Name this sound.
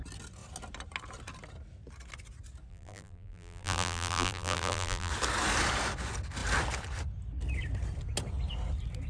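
birds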